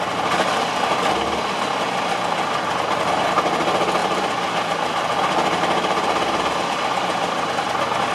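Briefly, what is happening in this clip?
Subaru 360's air-cooled two-stroke twin-cylinder engine running steadily while the car stands still.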